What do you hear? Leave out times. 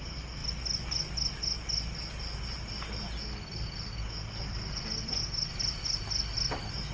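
Crickets chirping at night.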